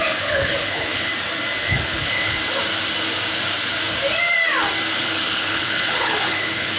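A dryer blows with a steady hiss and whine while a cat meows: a short meow at the start, one long meow falling in pitch about four and a half seconds in, and a fainter one near six seconds.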